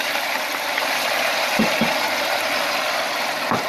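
Browned onions and freshly added tomato juice sizzling in hot oil in a pan, a steady hiss, with two pairs of short knocks, about two seconds in and again near the end.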